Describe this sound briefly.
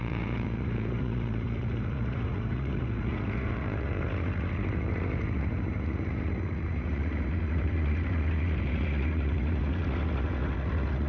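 Engine of a Pilatus Porter light aircraft droning steadily in flight.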